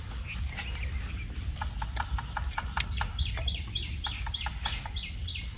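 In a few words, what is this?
animal calls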